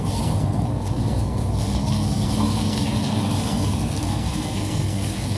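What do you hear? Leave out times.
Water spraying steadily from a hose wand onto a wet rolled carpet, over a constant low hum.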